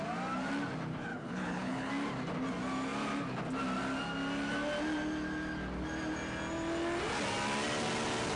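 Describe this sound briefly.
LS-swapped V8 of a 1000 hp BMW E92 M3 drift car, heard from inside the cabin.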